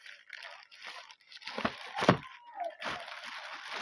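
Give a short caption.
Plastic courier mailer bag crinkling and rustling as hands grip and work it open.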